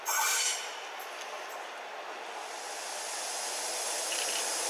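A train horn sounds one short blast about half a second in. Then the rushing noise of an approaching train grows steadily louder.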